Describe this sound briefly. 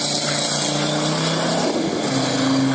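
Audi 2.5 TDI diesel engine held at high revs while the all-wheel-drive car spins donuts on snow, with a steady hiss of spinning tyres and thrown snow.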